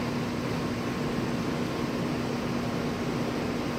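Steady room tone: an even hiss with a low, steady hum underneath, and no distinct events.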